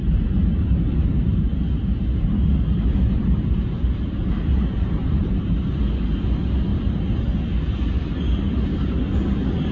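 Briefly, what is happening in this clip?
New York City subway train approaching through the tunnel: a loud, steady, low rumble.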